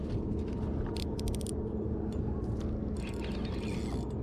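Low, steady rumble of wind on the microphone, with a quick run of sharp clicks about a second in and a few scattered ticks as hands work a spinning reel.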